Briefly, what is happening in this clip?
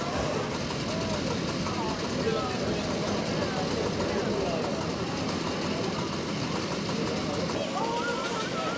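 A steady engine running throughout.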